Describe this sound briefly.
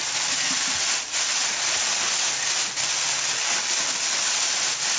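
Plastic bags of recycled packing material rustling and crinkling continuously as they are stuffed and pressed down by hand into a wooden crate.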